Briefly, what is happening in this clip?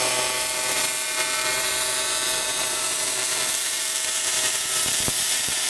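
TIG welding arc on aluminium sheet.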